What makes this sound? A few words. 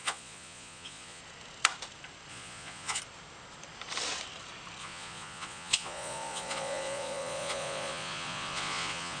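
motorcycle starter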